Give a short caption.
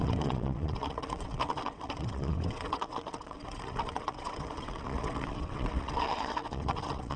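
Canyon Grand Canyon CF mountain bike rolling fast downhill over loose gravel: a continuous crunch of tyres on stones, with the bike rattling and knocking over bumps and a heavy low rumble.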